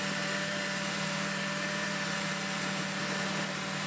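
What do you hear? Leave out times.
Snowmobile engine running at a steady speed.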